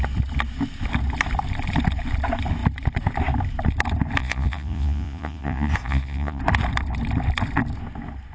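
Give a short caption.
Wind rushing over a boom-mounted action camera and spray hissing and slapping off a formula windsurf board planing fast on flat water.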